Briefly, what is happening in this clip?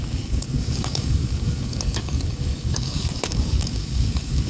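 Wood fire crackling with scattered sharp pops, and skewered sausages and shrimp sizzling on a grill over the coals, over a steady low rumble.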